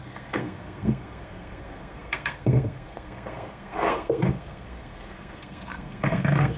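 Stick blender being set into a plastic bucket of soap batter, with several light knocks and clunks, then a short burst of the stick blender running about five and a half seconds in.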